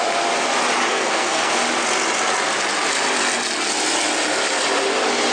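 A field of IMCA stock cars racing on a dirt oval, several V8 engines running hard together in a loud, steady din with a rough, rattly edge.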